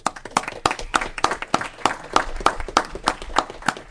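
A few people clapping: distinct, evenly paced hand claps, about three or four a second, in applause for a departing staff member.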